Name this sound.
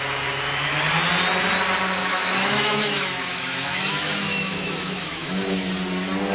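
quadcopter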